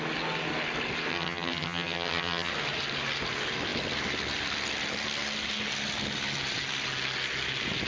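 Piston-engined propeller aircraft flying low past, a loud steady engine drone whose pitch shifts a few times as they pass.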